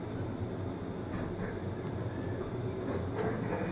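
A train running, heard from aboard: a steady noise of wheels and carriage in motion.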